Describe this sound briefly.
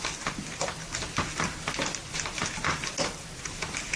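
Irregular small clicks, taps and scratches of a plastic telephone wall socket and its screws being handled and worked with a small screwdriver.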